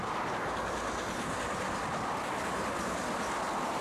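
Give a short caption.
A train running along the line: a steady rolling noise of wheels and wagons on the track with a light clatter, swelling and easing a little.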